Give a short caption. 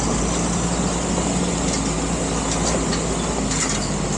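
Car driving on a rough gravel road: the engine running steadily and the tyres rolling over the loose surface, with scattered small clicks and knocks.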